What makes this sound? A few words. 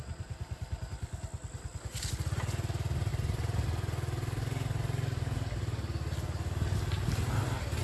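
motorcycle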